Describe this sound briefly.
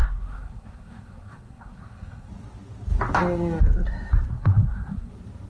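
A few dull thumps and knocks.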